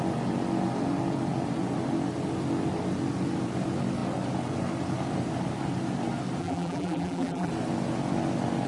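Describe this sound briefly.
Douglas DC-3's Pratt & Whitney R-1830-90 fourteen-cylinder radial engines running steadily on a ground run, loud and even throughout.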